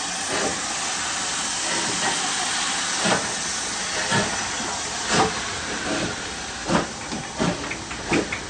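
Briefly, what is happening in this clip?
American steam locomotive pulling away: a steady hiss of steam with separate exhaust chuffs that come gradually quicker.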